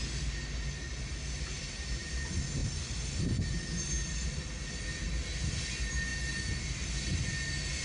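Freight train of coal cars rolling past, with a steady rumble and clatter of wheels on rail and a heavier clank about three and a half seconds in. A faint high squeal runs over it.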